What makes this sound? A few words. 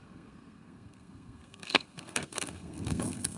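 hockey stick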